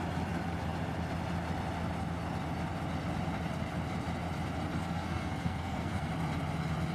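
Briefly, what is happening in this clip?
Maxxi Bimo 110 Plus rice combine harvester running steadily as it cuts and threshes rice, its diesel engine holding an even, low drone under load.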